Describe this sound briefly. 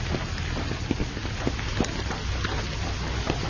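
Steady rain falling into puddles on wet ground: an even hiss scattered with many separate drop ticks.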